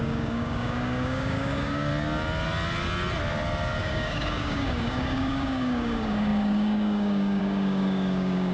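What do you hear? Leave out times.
Sport motorcycle engine heard from on board at track speed.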